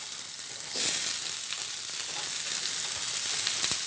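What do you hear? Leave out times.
Freshly washed papaya flowers sizzling steadily as they are tipped into hot oil in a metal wok and stirred. A metal spatula scrapes and knocks against the wok now and then.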